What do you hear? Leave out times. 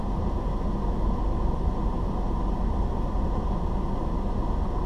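Steady low rumble inside the cabin of a car standing at a junction with its engine idling.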